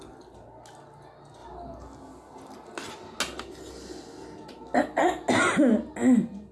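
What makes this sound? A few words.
cough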